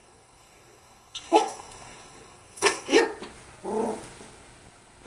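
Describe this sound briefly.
Yorkshire terrier puppy barking.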